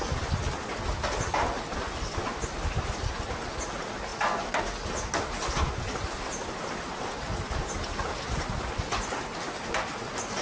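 Forest ambience: a steady background hiss with some low rumble, broken by scattered sharp taps and clicks at no regular beat. The loudest cluster falls about four to five and a half seconds in, and a single loud one comes near the end. It turns quieter just before the end.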